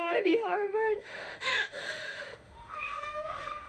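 A young woman crying for joy: tearful, wavering words broken by gasping sobs, then a long, high held whimper near the end.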